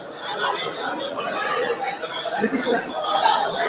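Several men's voices talking over one another in a hall, an indistinct murmur of chatter with no single clear speaker.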